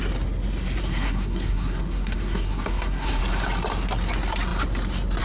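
Eating sounds: scattered soft clicks, taps and light rustles of takeout food and its container being handled, with chewing, over a steady low hum.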